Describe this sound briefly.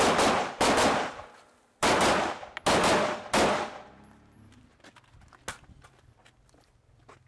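AR-15 carbine fired at close range in two quick strings.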